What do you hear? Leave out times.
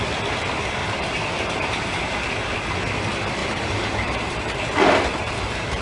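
Model freight train of hopper wagons rolling along the layout's track, a steady running rumble of wheels on rail.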